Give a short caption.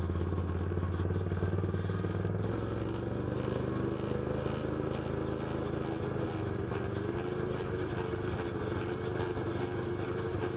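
ATV engine running continuously while riding.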